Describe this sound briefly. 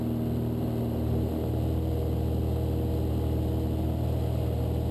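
A 1956 Cessna 172's six-cylinder air-cooled piston engine and propeller at takeoff power, a loud steady drone heard from inside the cockpit.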